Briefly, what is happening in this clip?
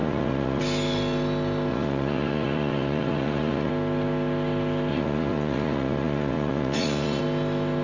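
Steady electrical mains hum with many overtones, filling the whole recording.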